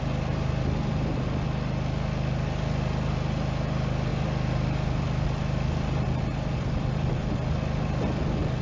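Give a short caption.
Simplicity garden tractor engine running steadily at working throttle, powering a front-mounted single-stage snowblower as it clears snow.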